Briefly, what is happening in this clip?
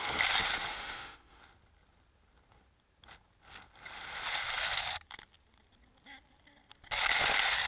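Underwater camera and lead weight scraping and grinding over a shingle-and-shell seabed, in three bursts.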